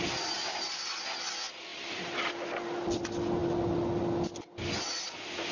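Ascent table saw ripping sheets of 18 mm pine plywood: dense cutting noise over the steady hum of the saw. The sound cuts out briefly about four and a half seconds in.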